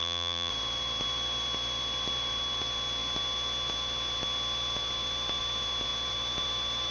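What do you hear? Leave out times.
Steady in-cabin drone of a Cessna 172N's four-cylinder Lycoming engine and propeller in flight.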